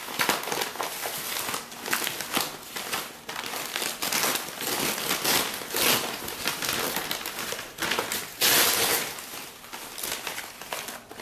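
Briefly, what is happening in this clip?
Newspaper wrapping crinkling and rustling in irregular bursts as it is pulled open and unfolded by hand.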